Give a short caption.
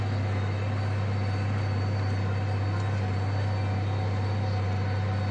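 International 956 XL tractor's six-cylinder diesel engine running steadily under load while pulling a disc harrow, a constant low drone.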